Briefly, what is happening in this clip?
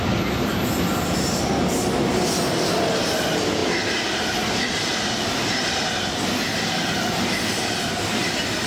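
A Deutsche Bahn ICE high-speed train runs past close by on the near track: a steady, loud rush of wheels on rails with some clatter.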